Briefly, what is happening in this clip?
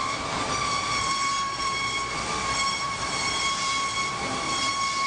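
Hyd-Mech S-25P swing-frame horizontal band saw cutting through rectangular metal tubing: loud steady machine noise with a ringing squeal from the blade in the cut.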